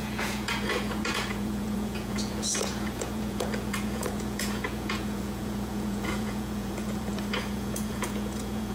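Light, irregular clicks and taps, a few per second at most, over a steady low electrical hum.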